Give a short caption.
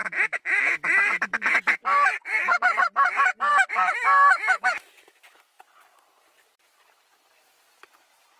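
Hunter blowing a duck call at a circling flock of mallards.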